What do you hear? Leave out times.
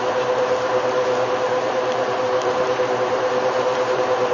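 Steady machine hum with a constant mid-pitched tone.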